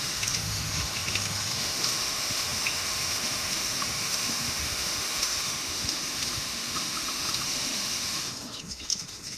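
Water spraying onto the metal lid of a gas grill and pouring off its edges in a steady hiss, which stops about eight and a half seconds in, leaving scattered drips and splashes.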